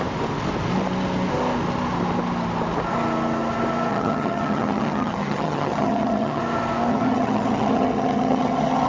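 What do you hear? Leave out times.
Triumph TR7 V8's engine heard from inside the cabin during a flat-out sprint run. It rises in pitch through the gears.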